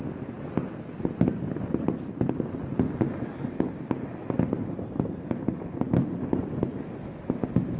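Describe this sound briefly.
Aerial fireworks display: shells bursting in a rapid, continuous barrage of bangs and crackles over a constant low rumble.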